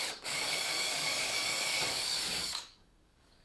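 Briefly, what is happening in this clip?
Cordless drill boring angled pilot holes through plywood.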